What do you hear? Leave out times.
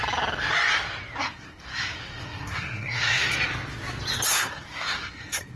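Macaws squawking, many loud calls in a row, a few with short rising-and-falling pitch sweeps.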